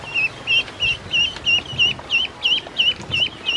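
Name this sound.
duckling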